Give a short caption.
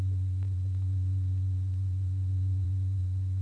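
A low, steady drone tone with a few overtones.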